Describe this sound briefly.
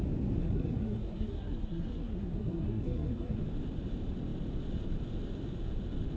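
Wind rushing over the microphone of an action camera on a tandem paraglider in flight: a steady, low, buffeting rumble.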